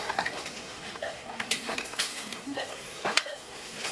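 Irregular clicks and knocks of empty plastic bottles being handled and pushed into the bottle slot of a Tomra reverse vending machine, over a faint steady hum, with short quiet voices now and then.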